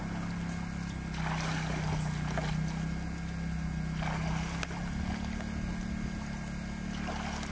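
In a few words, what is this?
paddle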